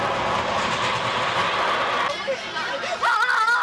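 Lazer steel looping roller coaster train running along its track with a loud, steady rumble that drops away a little over two seconds in. Near the end a high, wavering voice is heard.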